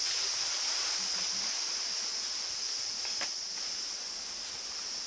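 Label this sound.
insects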